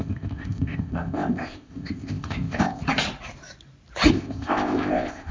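Shih Tzu dog making dog noises as she twirls and scrambles on a rug during zoomies: irregular scuffling, with a louder burst about four seconds in.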